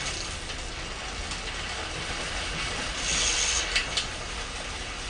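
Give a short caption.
Hands working a folding bike's crank and rear wheel in a repair stand, testing the reassembled Torpedo Duomatic coaster-brake hub: scattered sharp clicks and knocks.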